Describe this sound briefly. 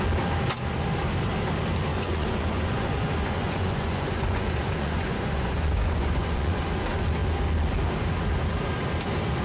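Steady cockpit noise of an Airbus A340 rolling on the ground after landing: a low rumble with an even hiss over it, from the airliner's wheels, idling engines and cabin air.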